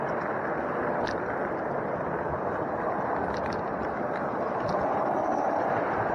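Steady running rumble of a model railway wagon's wheels on the track, heard from a camera riding on the wagon, with a few sharp clicks along the way.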